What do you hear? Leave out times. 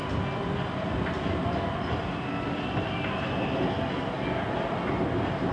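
Siemens Inspiro metro train running at speed, heard from inside the passenger car: a steady rumble of wheels on track with a steady whine held throughout.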